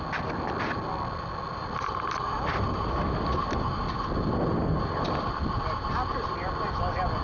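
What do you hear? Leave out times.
DJI F450 quadcopter's four brushless motors and propellers running steadily in flight, heard up close from the camera it carries, with one held tone.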